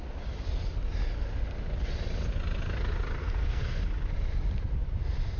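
Wind rumbling on the microphone of a camera on a moving bicycle, over a steady hiss of street traffic on a wet road that swells a few times.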